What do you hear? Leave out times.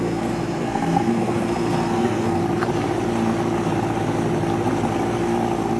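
Small boat's outboard motor running steadily at speed, with water rushing past the hull.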